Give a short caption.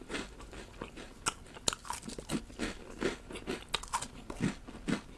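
A person chewing crunchy caramel-coated peanut puffs close to the microphone: a quick, irregular run of crisp crunches.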